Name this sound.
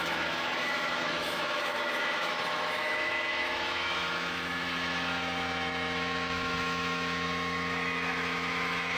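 paramotor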